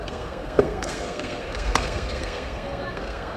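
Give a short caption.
Badminton rally: a handful of sharp racket-on-shuttlecock hits, irregularly spaced, over players' footwork on the court floor in a large, echoing sports hall.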